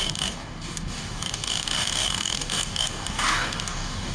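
Line paying out from a conventional line-counter trolling reel in free spool: the spinning spool whines and clicks steadily as the rig is let back out. A short hiss comes about three and a half seconds in.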